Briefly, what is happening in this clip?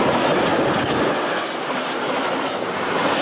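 Bombardier Traxx electric locomotive sounding its horn as a greeting.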